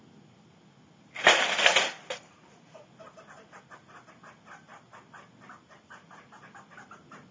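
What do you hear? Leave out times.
A Havahart two-door wire cage trap springing.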